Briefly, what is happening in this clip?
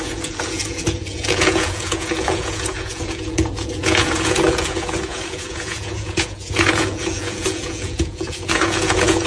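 Reformed gym chalk crushed and squeezed by hand: dense, continuous crunching and crackling as the compressed blocks break up into soft powder.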